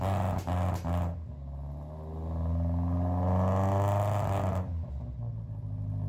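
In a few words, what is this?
car engine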